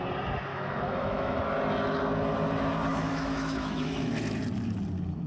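Stadium Super Truck V8 engines at full throttle passing along the track, the engine note rising as they approach and dropping in pitch as they go by about four to five seconds in.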